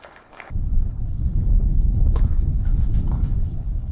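Wind buffeting the microphone at an outdoor tennis court: a loud, uneven low rumble that starts abruptly under a second in, with a single sharp tap near the middle.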